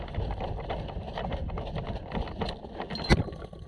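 Wind buffeting a head-mounted microphone, with irregular footsteps and gear knocks as the player moves through grass. A single sharp crack about three seconds in is a shot from the airsoft pistol.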